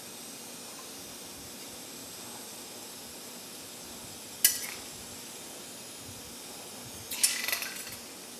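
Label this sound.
glass clink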